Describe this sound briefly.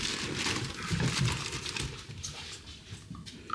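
Household handling sounds: scattered knocks and clicks.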